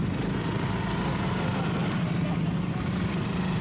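An engine running steadily, an even low drone that does not change, with faint voices underneath.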